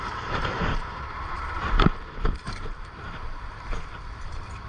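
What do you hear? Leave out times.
Semi-truck's diesel engine running steadily at idle.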